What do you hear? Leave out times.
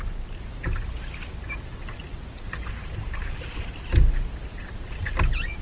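Water slapping and splashing against a plastic kayak hull, with wind rumbling on the microphone and scattered small clicks and knocks.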